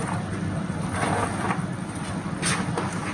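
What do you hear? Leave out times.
Stir-fry of chicken and vegetables sizzling in a hot pan as shredded cabbage is tipped in, with a few light knocks from the plate and food. A steady low rumble runs underneath.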